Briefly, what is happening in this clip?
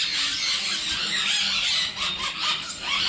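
A flock of sun conures screaming continuously, many shrill, overlapping calls at once.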